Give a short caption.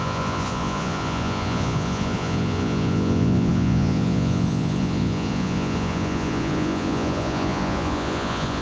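CRH1E high-speed electric multiple unit running past on the line, its traction motors whining in two clear tones that rise slowly in pitch as the train picks up speed, over steady wheel-on-rail rumble.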